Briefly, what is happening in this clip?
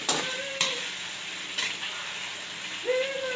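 Chicken frying in a sauce in a wok, sizzling steadily.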